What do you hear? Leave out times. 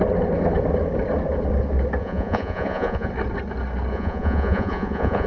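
Riding noise from a bicycle's handlebar-mounted camera: a steady rush of wind and tyre rumble on the road, with scattered clicks and rattles from the bike and mount.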